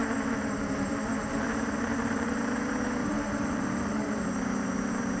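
The four brushless motors and two-blade props of a ZMR-250 FPV quadcopter, heard from its onboard camera. They make a steady buzzing hum whose several close pitches shift slightly as the throttle changes.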